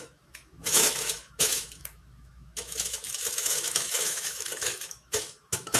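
Aluminium foil crinkling and rustling as hands press it down over the mouth of a clay tangia pot and work a rubber band around it: a few short crackles about a second in, then steadier crinkling from about three seconds in.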